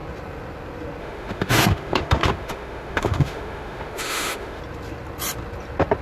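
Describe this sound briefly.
Scattered light clicks and knocks from laptop parts being handled on a workbench: plastic casing, keyboard and tools being set down.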